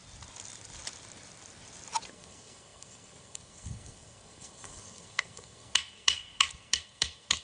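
A tool knocking sharply and repeatedly on the top of an upright piece of dead maple to split it: about a dozen quick, even strikes, a little over three a second, starting about five and a half seconds in. Before them, only faint handling knocks of the wood.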